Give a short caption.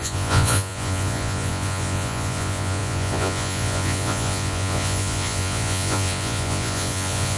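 Diced chicken sizzling softly in a nonstick frying pan as a soy and oyster sauce mix is spooned in and stirred through with a plastic spatula.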